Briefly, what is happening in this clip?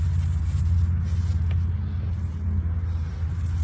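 A steady low rumble, heavy in the bass and fairly even throughout.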